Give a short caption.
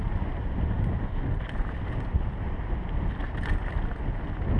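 Mountain bike rolling fast over a loose, stony dirt track: a steady low rumble of tyres on gravel with wind buffeting the chest-mounted camera's microphone, and scattered small clicks and rattles from stones and the bike.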